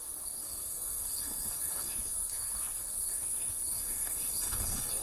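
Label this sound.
insect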